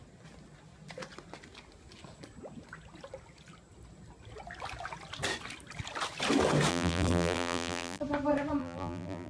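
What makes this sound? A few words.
laughter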